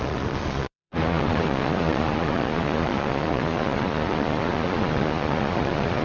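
Steady outdoor rushing noise, even and without any distinct events, broken by a short dead gap about half a second in.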